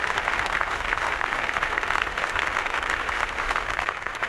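Audience applauding, a dense patter of many hands clapping that begins to fade near the end.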